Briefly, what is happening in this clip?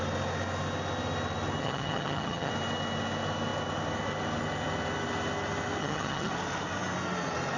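Caterpillar 627E tandem-powered wheel tractor-scraper's diesel engines running as it drives slowly, with a loud, steady low drone. Faint high whines ride over the engine note.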